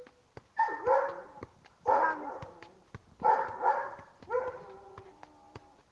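A dog barking in about five short bouts roughly a second apart, starting about half a second in, over faint taps of a football being juggled.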